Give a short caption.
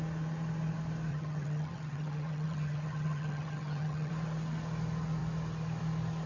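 Yamaha Enduro 115 two-stroke outboard motor running steadily with the boat under way, a constant low drone.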